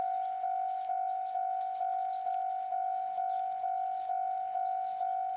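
Railway level-crossing alarm ringing, a steady ding repeated about twice a second.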